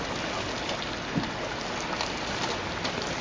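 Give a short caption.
A steady hiss of water, with a few light clicks.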